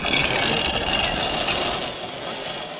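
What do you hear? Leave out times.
Zip-line trolley pulleys running along a steel cable.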